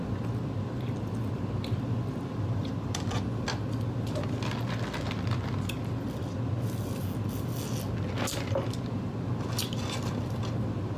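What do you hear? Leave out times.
A person eating close to the microphone, chewing and biting into a cheeseburger and fries, with scattered short clicks and crackles. A steady low hum runs underneath.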